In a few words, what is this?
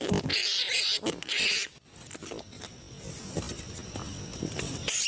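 flying fox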